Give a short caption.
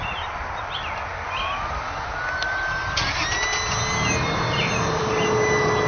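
Electric motor and propeller of an RC Cessna 182 model plane whining in flight.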